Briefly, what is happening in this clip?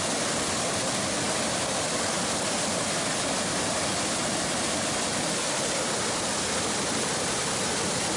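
Small waterfall pouring over rock ledges into a pool in a rocky river, a steady, even rush of water.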